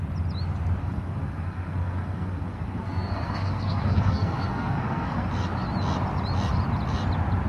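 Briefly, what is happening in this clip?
A steady low hum with bird calls over it.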